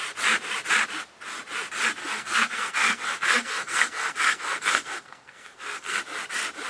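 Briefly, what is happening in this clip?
Folding hand saw cutting through a small green tree trunk.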